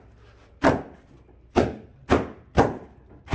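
Bubble wrap being popped underfoot: a series of about seven single sharp pops, roughly one every half second to second.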